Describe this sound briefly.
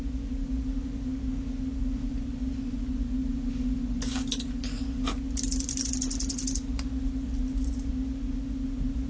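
A steady low hum throughout.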